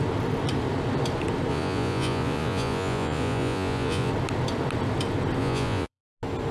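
Steady low hum and hiss from laboratory ultrasonic test equipment, with irregular sharp ticks and clicks, two of them louder a little after the middle. The sound cuts out completely for a moment near the end.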